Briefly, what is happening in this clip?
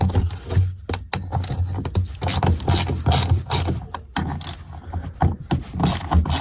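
Small socket ratchet clicking in runs as the screws holding a speaker in a carpeted parcel shelf are backed out, with the tool and screws rattling.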